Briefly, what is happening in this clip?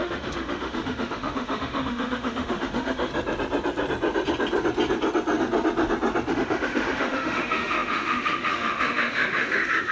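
Large-scale (F-scale) model steam locomotive running on garden track.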